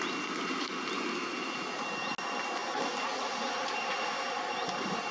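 Steady rushing din of a mobile-home fire being fought, with the running pumps of fire engines and the burning fire blended together. A couple of sharp pops stand out, about a second in and again about three seconds in.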